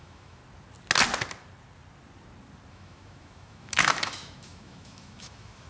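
Two short, sharp noisy hits about three seconds apart, each dying away in under half a second.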